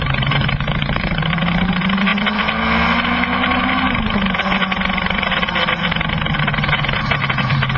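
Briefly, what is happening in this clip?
Kawasaki ZX-12R's inline-four engine running hard at track speed.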